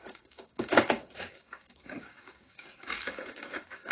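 Cardboard box and packaging being handled and rustled, with a short, sharp, loud sound about a second in and irregular crinkling from about three seconds on.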